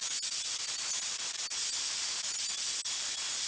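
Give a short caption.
Milwaukee angle grinder with a diamond blade running at steady speed, cutting parallel slots into a ceramic tile: a steady, high-pitched hiss with a faint motor whine over it.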